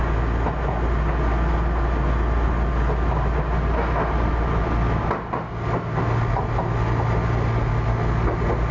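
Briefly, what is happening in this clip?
Odakyu 1000-series electric train running, heard inside the car: a steady rumble of wheels on rail under loud air-conditioning noise.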